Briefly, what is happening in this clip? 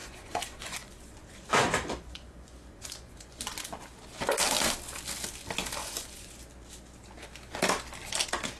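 Gloved hands opening a sealed trading-card box.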